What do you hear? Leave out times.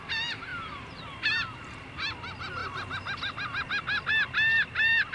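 A large flock of birds calling non-stop.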